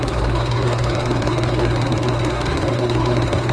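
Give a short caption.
Super 8 film projector running with a steady mechanical hum and whir that does not change.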